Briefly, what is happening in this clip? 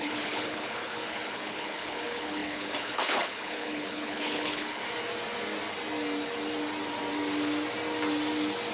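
Two upright bagless vacuum cleaners running together, a steady motor hum and whine.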